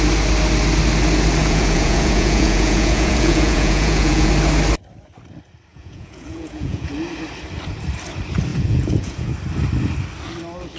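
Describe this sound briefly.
Concrete mixer truck running steadily as fresh concrete pours down its chute, with workers' voices underneath.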